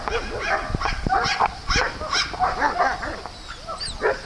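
Several dogs barking and yipping at play, short calls overlapping one another without a break.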